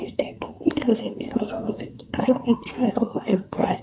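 Speech only: a voice talking softly, close to a whisper, with the words not clear.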